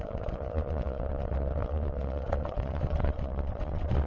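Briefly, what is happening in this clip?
Wind buffeting the microphone and road rumble from a slowly moving vehicle, over a steady, wavering whine.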